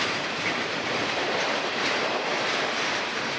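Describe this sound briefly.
Freight cars of a mixed freight train rolling past: a steady rumble and rattle of steel wheels on the rails.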